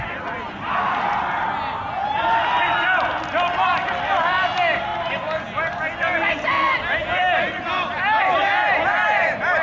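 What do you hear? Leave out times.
Ultimate frisbee players' voices, several people talking and calling out at once with their words overlapping.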